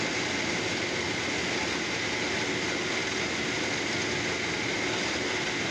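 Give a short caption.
Compressor-driven borewell drilling rig running, a loud continuous mechanical noise with a steady high whine, as compressed air drives the bore and blows dust out of the hole.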